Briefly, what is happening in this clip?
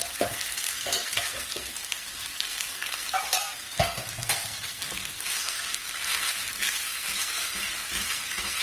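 Marinated beef slices hitting hot oil in a nonstick frying pan and sizzling.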